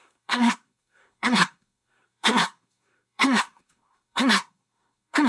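A goose call blown by mouth, sounding six short spit notes about one a second. Each note starts abruptly, jumps up in pitch and drops back, then is cut off sharply.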